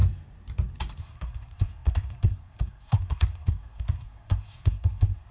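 Typing on a computer keyboard: an irregular run of key clicks that stops about a second before the end.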